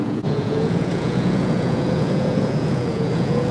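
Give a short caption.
Boat engine running with water rushing past the hull.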